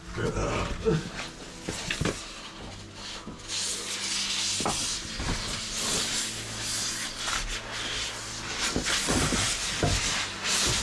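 Scrapes, shuffles and irregular knocks of people and gear rubbing against rock while crawling through a tight cave squeeze. A scraping hiss runs through the second half.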